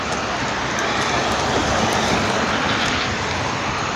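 Street traffic noise with a motor vehicle passing close by. Its sound swells to a peak a little past the middle and then eases off.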